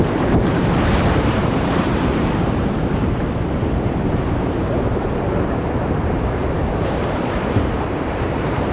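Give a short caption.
Rushing whitewater of a Class IV river rapid, heard from a raft running it, with wind buffeting the microphone.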